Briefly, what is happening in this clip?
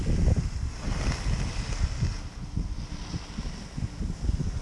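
Wind buffeting the microphone of a camera riding on a double chairlift, a steady low rumble.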